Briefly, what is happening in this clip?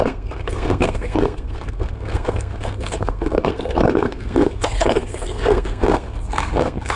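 Hard clear ice being bitten and chewed: a continual run of sharp, irregular cracks and crunches.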